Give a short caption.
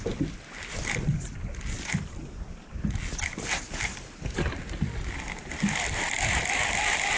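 A baitcasting reel is handled with a few light clicks and knocks.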